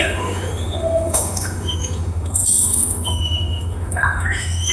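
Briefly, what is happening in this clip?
Heavy diesel mining machinery running with a steady low hum.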